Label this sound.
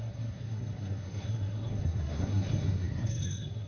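rumble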